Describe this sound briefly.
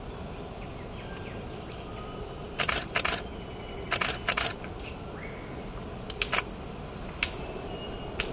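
Vogelkop superb bird-of-paradise calling.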